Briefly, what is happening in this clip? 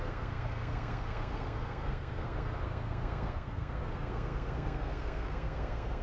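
Modenas GT128 motorcycle's small single-cylinder engine running while riding, mixed with steady wind rush on the handlebar-mounted camera's microphone.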